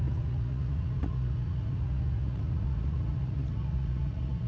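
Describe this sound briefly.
Street traffic: a motor vehicle's engine running steadily close by, a low, even hum.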